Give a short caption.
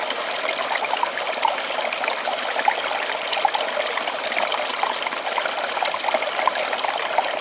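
Shallow stream of water trickling and splashing over rocks beneath ice, with a small spill of water falling from under the ice. A steady, even flow dotted with many small plops and splashes.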